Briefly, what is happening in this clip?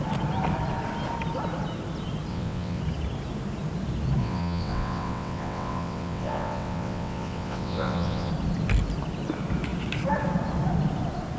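Distant animal calls.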